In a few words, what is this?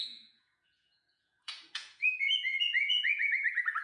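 shama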